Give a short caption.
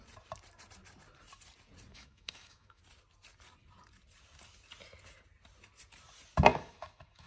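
Hands handling kinetic sand against a ceramic plate and a small press machine.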